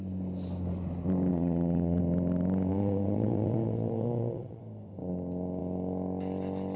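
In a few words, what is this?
rally car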